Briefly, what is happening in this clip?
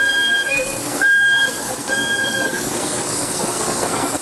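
Mine-train roller coaster running along its track, heard from the front seat.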